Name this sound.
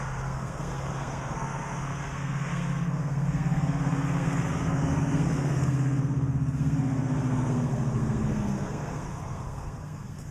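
vehicle engine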